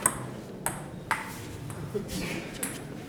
Soundscapes > Indoors
Playing Ping Pong and laughing Sound recorded while visiting Biennale Exhibition in Venice in 2025 Audio Recorder: Zoom H1essential